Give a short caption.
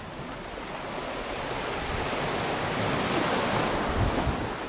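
Sea waves washing in over shoreline rocks, swelling and falling back several times.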